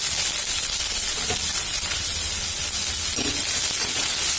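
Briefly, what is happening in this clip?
Sliced onions sizzling steadily in hot oil with panch phoron in a kadai, freshly added to the pan.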